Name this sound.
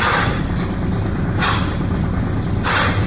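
breathing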